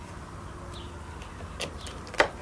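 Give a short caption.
A chef's knife cracking through the shell of a parboiled lobster as it is cut lengthwise in half: a handful of short, sharp clicks and cracks, spaced irregularly, over a low steady hum.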